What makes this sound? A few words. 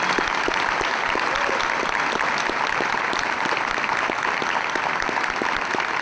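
applause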